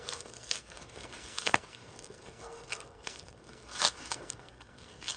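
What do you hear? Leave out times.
A long-bladed knife slicing fat and tendon off a raw beef rib roast on a plastic cutting board while a hand peels the fat back: quiet, irregular tearing and scraping.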